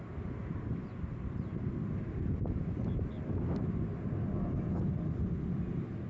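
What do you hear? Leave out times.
Steady low rumble of an Airbus A320's jet engines and airflow, swelling and easing slightly.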